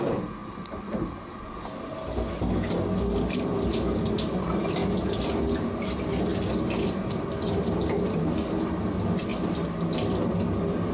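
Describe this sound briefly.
Water boiling in a lidded stainless steel pot of shijimi clams on a gas stove.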